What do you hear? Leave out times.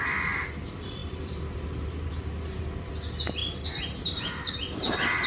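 Crows cawing a few times, faint, with a quick series of high falling chirps from a smaller bird in between.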